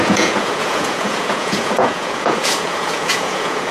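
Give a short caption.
Metal parts handled on a metal workbench: a quick run of light clicks and knocks.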